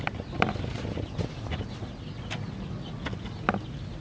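Chickens clucking: several short, sharp clucks spaced irregularly, the loudest about half a second in and again near the end.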